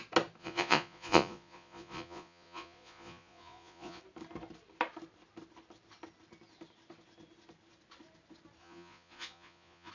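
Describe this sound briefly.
Screwdriver clicking and scraping at the screws of a plastic electric kettle housing, with taps and knocks of the plastic shell being handled.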